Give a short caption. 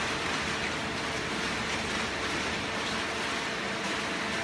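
Fully automatic horizontal hydraulic baling press running: a loud, steady machine din from its pump motor and drive.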